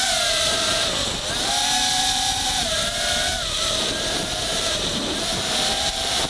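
Brushless motors and propellers of a Blade Conspiracy 220 quadcopter, heard from its onboard camera in flight: a loud steady whine whose pitch steps up and down as the throttle changes, over a rushing noise.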